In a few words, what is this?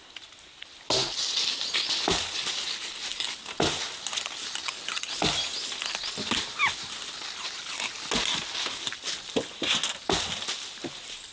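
chopping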